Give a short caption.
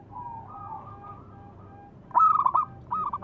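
Zebra dove singing.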